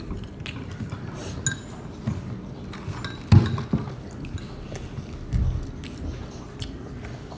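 Close-up eating sounds: a person chewing grilled steak, with scattered small clicks of plastic cutlery against a plate and one sharp click about halfway through.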